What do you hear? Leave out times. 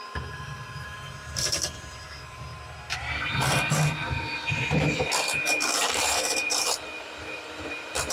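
Electric hand mixer running, its beaters whipping mashed potatoes and clattering against a stainless steel pot.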